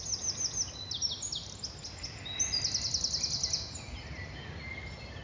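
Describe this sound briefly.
Songbirds singing.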